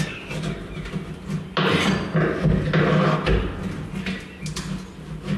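Chisel and scraper levering and scraping in the gap at the edge of a tank inspection hatch lid held down by rubber sealant: irregular metal scrapes and clinks with several sharp knocks, as the lid stays stuck.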